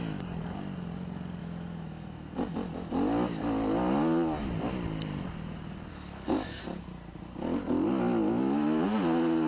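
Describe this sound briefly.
Honda CRF250R's single-cylinder four-stroke engine, heard from on board, revving hard as the motocross bike is ridden. Its pitch rises and falls over and over as the rider opens and closes the throttle, with a few sharp knocks along the way.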